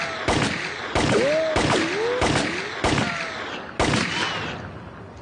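Seven pistol shots fired in quick succession, about one every two-thirds of a second with a slightly longer gap before the last, each with a short ringing echo, into a bulletproof vest being tested on a firing range.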